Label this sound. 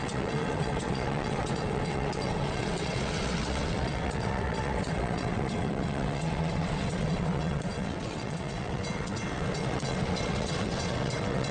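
diesel locomotive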